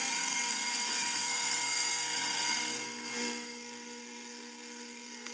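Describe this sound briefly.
Bridgeport milling machine running a 3/8-inch end mill through bar stock to cut a slot: a steady whine made of many fixed tones.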